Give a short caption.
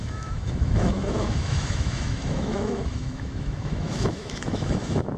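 Wind buffeting the microphone on a motorboat running fast through choppy sea, with the hull slapping the waves and spray splashing at the bow.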